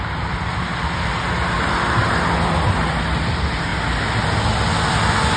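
Traffic on a wet road: tyres hissing on the wet surface, growing louder from about one and a half seconds in as a pickup truck and a car come up and pass close by.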